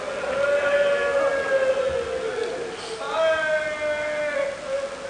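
A zakir's amplified voice chanting a masaib lament in long, drawn-out held notes: one long phrase, then a second beginning about three and a half seconds in.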